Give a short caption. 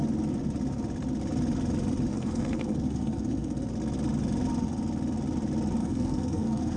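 All-terrain three-wheeler's engine running steadily at speed, its pitch holding level, with the knobby tyre crunching over gravel underneath.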